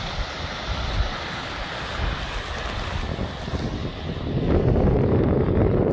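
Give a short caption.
Wind rushing over the camera microphone.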